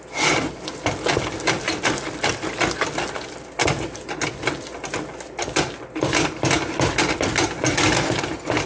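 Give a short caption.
Wooden spoon beating a thick dough of flour, chicken broth, butter and eggs in a stainless steel pot.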